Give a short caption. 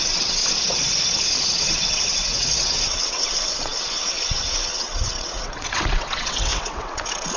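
Shallow river water rushing over stones.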